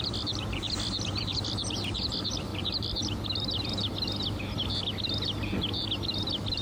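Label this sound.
bird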